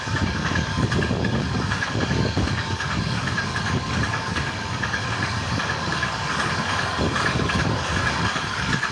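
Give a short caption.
Freight train of container wagons rolling past.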